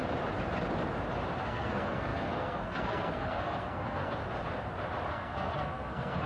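NJ Transit commuter train running away down the track, a steady rumble with a few wheel clicks over rail joints, slowly fading.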